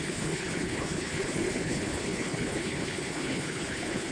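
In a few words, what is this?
freight train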